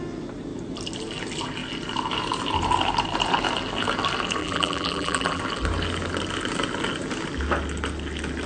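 Water poured in a steady stream from a glass electric kettle into a ceramic mug, splashing as the mug fills.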